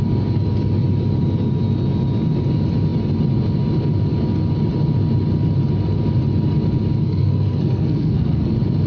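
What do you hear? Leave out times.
Cabin noise of an ATR 72 turboprop airliner on its approach descent: a steady low engine and propeller drone with a thin, constant whine above it, heard from a window seat next to the engine.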